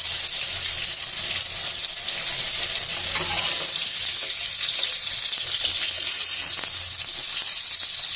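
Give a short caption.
Pointed gourd pieces sizzling in hot oil in a metal kadai, with a metal spatula scraping against the pan as the pieces are lifted out.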